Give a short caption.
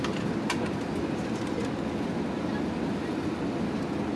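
Steady in-flight cabin noise of an Airbus A380: an even, low rush of engines and airflow heard from a passenger seat.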